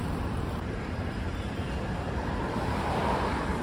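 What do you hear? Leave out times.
Steady vehicle noise: an even rushing.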